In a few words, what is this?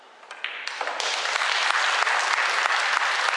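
applause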